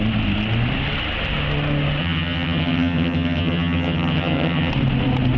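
Mitsubishi Pajero's engine held at high revs under heavy load as the 4x4 ploughs nose-deep into a flooded mud pit, the engine note steady over a loud rushing noise.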